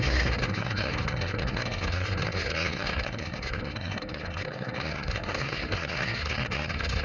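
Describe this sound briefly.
Motorcycle engine running as it rides along, under a steady rushing road and wind noise.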